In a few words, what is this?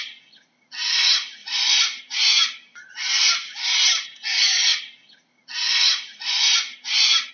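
cockatoo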